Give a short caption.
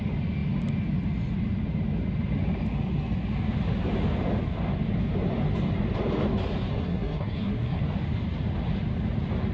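Shinkansen bullet train running at speed, heard from inside the passenger car: a steady low rumble of the running gear with a fainter hiss above it.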